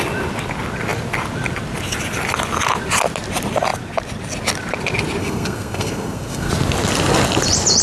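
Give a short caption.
Woodland ambience.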